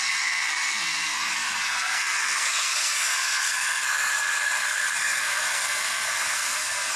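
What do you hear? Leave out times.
Refrigerant gas hissing as it is blown from a cylinder through an air conditioner's lines and out of an opened pipe to flush the system.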